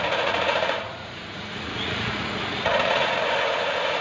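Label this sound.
drill grinding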